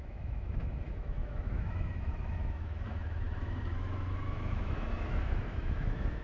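Kawasaki Versys X-300 motorcycle's parallel-twin engine running under way, its pitch rising slowly as it accelerates and easing off near the end, over a steady road rumble.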